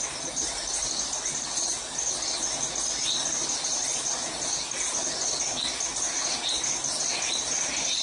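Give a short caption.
Night chorus of crickets trilling steadily.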